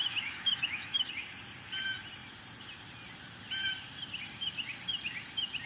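Birds calling outdoors: runs of short, quick falling chirps, with two longer calls about two seconds in and near four seconds, over a steady high hiss. The sound starts suddenly and cuts off suddenly.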